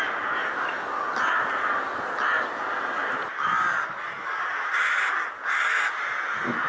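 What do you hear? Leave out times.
A large winter flock of rooks cawing continuously, many calls overlapping into a steady din, with louder close caws standing out at intervals. The birds are gathering at an assembly site before going to roost.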